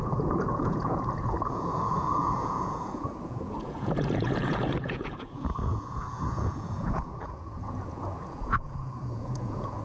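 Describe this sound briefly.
Scuba diver breathing through a regulator, heard underwater.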